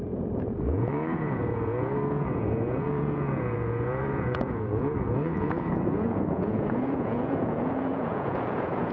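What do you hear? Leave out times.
Snowmobile engine running hard while ploughing through deep powder, its pitch rising and falling over and over as the throttle is worked.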